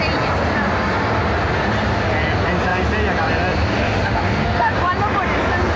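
Several people's voices talking at once, over a steady low rumble.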